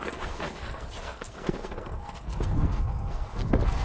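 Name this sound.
footsteps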